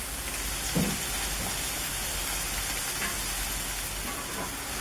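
Onion and seafood frying in a pan, a steady sizzle, with a brief low thump about a second in.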